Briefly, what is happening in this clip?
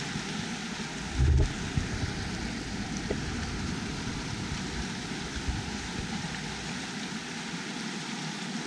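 Shallow rocky creek rushing over rapids: a steady watery hiss. A few low thumps break in.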